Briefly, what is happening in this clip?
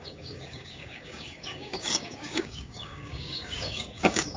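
Scattered clicks, taps and light rubbing as a plastic set square and a marker are set down and moved on a small rusty steel plate while lines are marked out.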